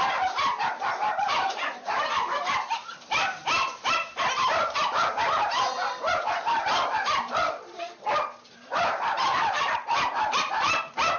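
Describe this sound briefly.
Several caged dogs barking over one another in a loud, nearly continuous chorus, with a few brief lulls.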